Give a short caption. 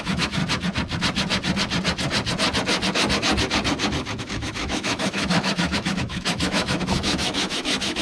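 Body filler on a car's rear quarter panel being hand-sanded with a sanding block.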